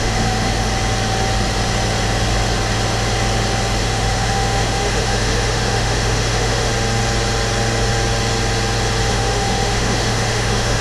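Steady background hum and hiss: room tone with a few faint constant tones and no distinct events.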